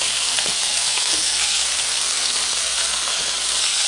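Flour-dredged chicken breasts frying in oil in a stainless steel skillet: a steady sizzle with faint crackles, the chicken just about done.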